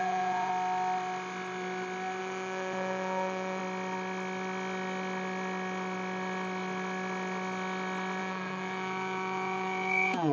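Electric mixer grinder's motor running steadily at full speed, grinding chopped bitter gourd with water in its small jar. About ten seconds in it is switched off and winds down with a falling pitch to a stop.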